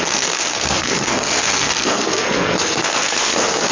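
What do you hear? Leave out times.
A long firecracker chain (Böllerkette) going off.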